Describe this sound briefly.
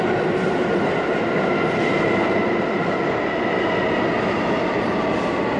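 R32 New York City subway train running into the station and braking.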